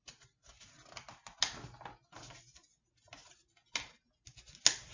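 Paper pages of a picture book being handled and turned: irregular rustling and crinkling with a few sharp snaps.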